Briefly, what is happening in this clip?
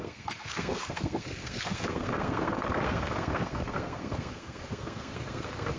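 Water splashing and sloshing as someone wades barefoot through shallow river water and dips a plastic pot in to fill it, with wind rumbling on the microphone.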